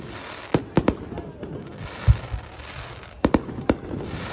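Aerial fireworks bursting: about seven sharp bangs at irregular intervals, one deeper boom a little past two seconds in, over a steady crackling hiss.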